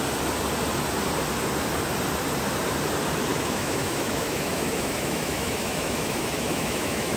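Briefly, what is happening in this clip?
Rushing water of a rocky mountain stream, a steady wash of water noise.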